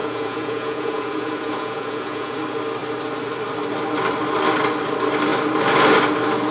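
Bench drill press running, its bit boring into a wooden workpiece clamped in a drill-press vise; the cutting noise grows louder from about three and a half seconds in, and the sound cuts off abruptly near the end.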